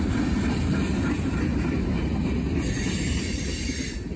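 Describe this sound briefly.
Freight cars of a Norfolk Southern train rolling slowly past: a steady rumble of steel wheels on rail.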